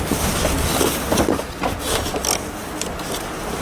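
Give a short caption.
Irregular small clicks, taps and scrapes of a tool and hands working at brittle plastic windshield washer nozzles clipped into the underside of a car hood, trying to pry them out.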